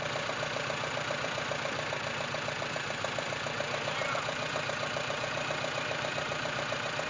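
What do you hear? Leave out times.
International farm tractor's engine running at a steady, unchanging speed with a quick, even pulse, under a hiss of old tape noise.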